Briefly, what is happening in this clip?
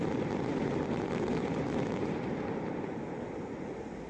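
Fireworks display: aerial shells bursting in a dense, continuous barrage of booms.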